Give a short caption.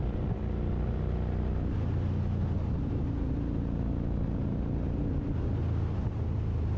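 Motorcycle engine running at riding speed, its pitch rising and falling with the throttle.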